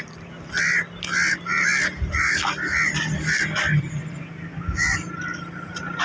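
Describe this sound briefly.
Crows cawing.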